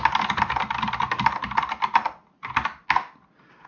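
Typing on a Kinesis Advantage 360 split keyboard fitted with tactile Cherry MX Brown key switches. A fast, dense run of keystrokes lasts about two and a half seconds, then a few last strokes come and the typing stops.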